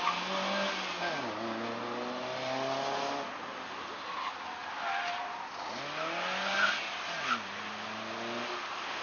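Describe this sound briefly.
Volkswagen Lupo driven hard through a cone slalom: its engine revs up and falls back again and again as it accelerates and brakes between the gates.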